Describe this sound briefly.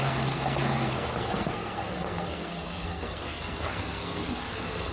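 Model electric trains running on a large layout: a steady whir and rumble of small locomotives and rolling stock on the track.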